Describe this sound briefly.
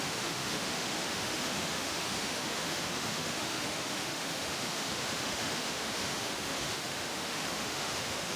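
Glacier-fed Trümmelbach Falls plunging through a rock gorge inside the mountain.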